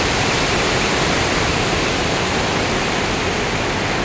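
Small waves breaking on a sandy beach: a steady, even wash of surf noise.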